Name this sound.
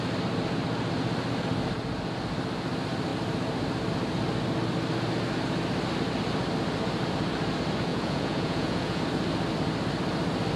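boat engine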